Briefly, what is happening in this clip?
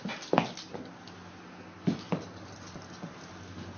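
A border collie puppy and a pug playing.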